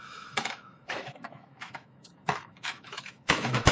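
Handling noise: a brief hiss, then a series of sharp, irregular clicks and crinkles as a plastic blister pack of cartomizers is picked up and handled, loudest in a cluster near the end.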